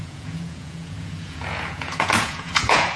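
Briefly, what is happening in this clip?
Knife blade scraping sliced onion off a plastic cutting board into a frying pan.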